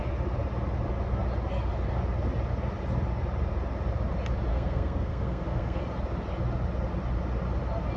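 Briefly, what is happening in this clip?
Diesel railcar running along single track, a steady low engine drone under the rumble of the wheels on the rails.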